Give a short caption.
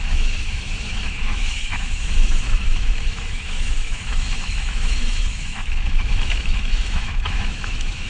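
Ibis Ripley mountain bike riding fast down a dirt trail: wind buffeting the microphone as a steady low rumble, over the hiss of tyres rolling on packed dirt, with a few sharp clicks and rattles from the bike.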